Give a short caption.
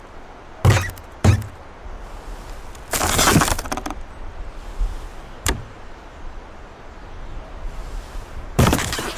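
Ice on frozen laundry cracking and snapping as the stiff cloth and its icicles are flicked and grabbed.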